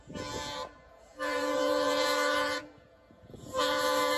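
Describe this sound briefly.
Horn of an approaching pair of WDG3A diesel locomotives, sounded in five steady blasts.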